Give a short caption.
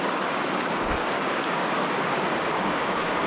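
River water rushing steadily, an even noise with no breaks.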